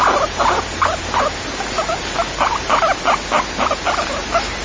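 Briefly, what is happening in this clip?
Guinea pig calling in runs of short, quick squeaks as it is stroked, faint, with brief pauses between runs.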